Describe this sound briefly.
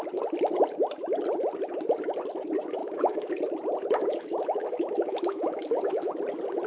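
Fish tank water bubbling: a steady stream of small air bubbles, heard as a dense, even crackle of tiny pops.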